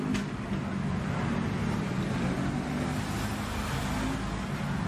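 Steady low rumble of nearby road traffic, with a short sharp click about half a second in.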